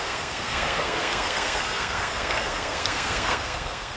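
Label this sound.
water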